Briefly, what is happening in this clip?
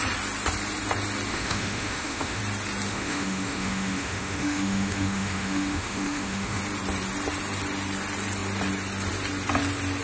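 Ground meat and onions sizzling steadily as they fry in a pan, stirred and scraped now and then with a wooden spatula.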